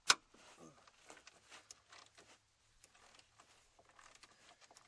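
Hand wrench working a bolt under a minivan's steel underbody: one sharp metallic clank about a third of a second in, then a run of irregular light clicks and taps of the tool on metal.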